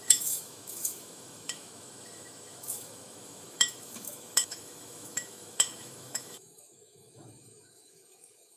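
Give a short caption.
Kitchen utensils clinking a dozen or so times.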